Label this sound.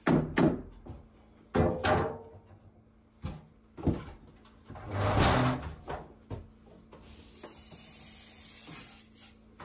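hammer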